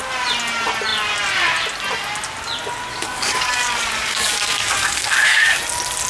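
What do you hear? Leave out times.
Hot oil sizzling and crackling as quail pieces deep-fry in a wok, with sharp pops scattered through.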